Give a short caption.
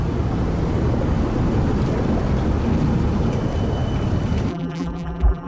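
Hess Swisstrolley 5 articulated trolleybus passing close by on cobblestones.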